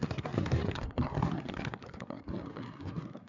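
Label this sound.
paper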